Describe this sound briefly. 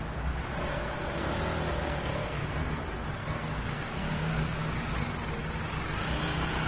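Manual motorcycle engine running steadily at low revs in first gear, with only a little throttle and the clutch half engaged for slow, controlled riding.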